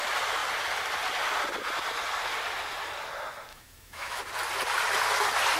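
Steady hiss of a small creek running over rock. It drops out for a moment about halfway through, then comes back.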